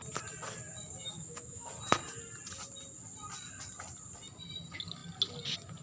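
Insects trilling steadily at a high pitch, with a single sharp click about one and a half seconds in and a few fainter ticks. There is no loud yowling from the mating cats.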